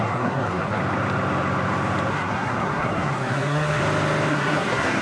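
Fishing boat's engine running steadily with a low hum. A little past halfway its note shifts slightly as the throttle lever is moved.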